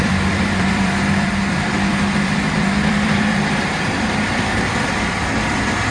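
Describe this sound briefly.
Coach engine and road noise heard from inside the cab while the bus runs at highway speed. The engine's low hum shifts in pitch as it pulls and eases.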